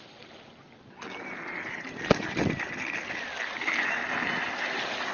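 Radio-controlled offshore racing boat running on the water: a thin, high motor whine that wavers as the boat turns, over the hiss of its wake, starting about a second in. A single sharp click comes a little over two seconds in.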